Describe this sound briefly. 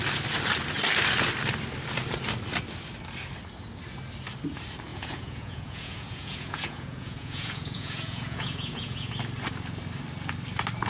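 Rural outdoor ambience.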